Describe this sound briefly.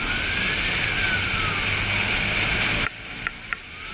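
Police motorcycle siren wailing.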